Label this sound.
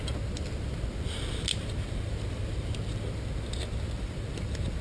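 twigs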